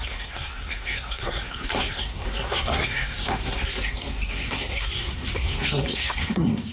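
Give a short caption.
Chickens clucking and squawking in quick short calls as they squabble over food scraps, with scattered knocks.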